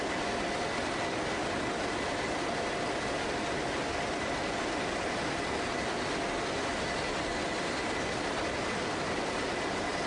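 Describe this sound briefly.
Steady, loud roar of an An-12 transport's four turboprop engines and the rushing air at its open cargo ramp in flight, with two constant whining tones running through it.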